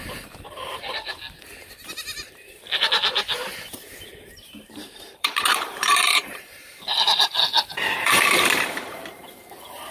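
Goats bleating, a run of separate wavering calls that get louder, the loudest about eight seconds in.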